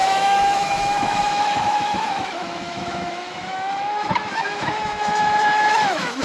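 Traxxas Spartan RC boat's 1600kv 4082 brushless motor whining at full throttle, its pitch holding steady with small rises and dips as the boat runs and turns. About six seconds in the whine drops sharply in pitch as the throttle comes off.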